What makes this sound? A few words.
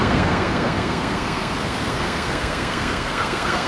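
ocean surf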